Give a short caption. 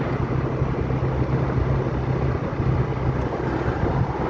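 An engine running steadily with a low hum, under a continuous rush of wind or travel noise.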